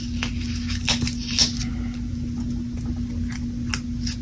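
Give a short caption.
Hands handling planner stickers and paper: light rustling and faint clicks.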